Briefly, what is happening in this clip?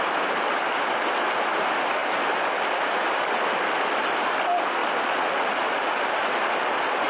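Small waterfall pouring into a deep pool on a mountain stream: a steady rush of falling water.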